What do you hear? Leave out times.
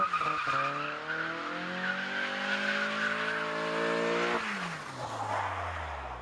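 Mazda Miata's 1.8-litre four-cylinder through a Yonaka catback exhaust, revving hard while the rear tyres skid and squeal.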